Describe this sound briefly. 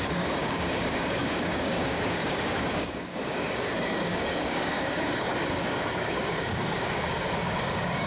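Freight train of autorack and tank cars rolling past close by: a loud, steady rumble and rattle of steel wheels on rail, with some wheel squeal.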